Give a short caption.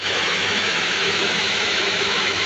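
Steady hiss with a faint low hum underneath, unchanging throughout, starting just after the opening instant: room noise.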